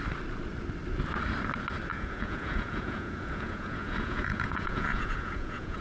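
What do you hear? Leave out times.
Muffled handling noise heard through a GoPro's sealed waterproof housing: irregular clicks, knocks and rubbing as hands work close to the camera.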